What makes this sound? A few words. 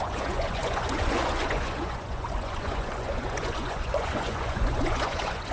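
water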